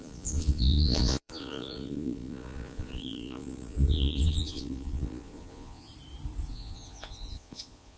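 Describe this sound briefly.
Birds chirping in short, scattered calls, faint, over a few low rumbling bursts.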